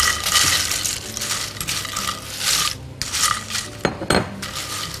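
Sheets of dry, brittle ruqaq dough crackling and rustling as they are broken and laid into a serving dish, followed by two sharp clinks against the dish about four seconds in.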